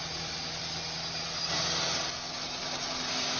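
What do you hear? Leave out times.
Sawmill machinery running steadily with a low hum and a hiss; the sound changes abruptly several times.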